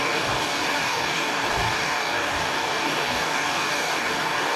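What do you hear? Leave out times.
Firework fountain burning, a steady hiss of sparks spraying upward.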